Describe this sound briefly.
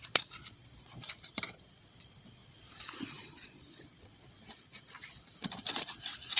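A small wood cooking fire crackling with sparse faint pops, and light metallic clinks and scrapes as a metal camp pot is lifted off the fire and set down.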